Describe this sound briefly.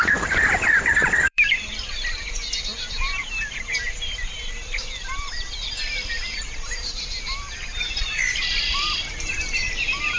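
Bird calls across three cuts.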